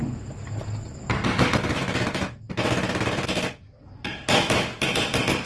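Rapid, densely repeated metal taps in three bursts of about a second each, with short pauses between: a hammer tapping the electric chainsaw motor's aluminium end cap down onto its housing to seat it.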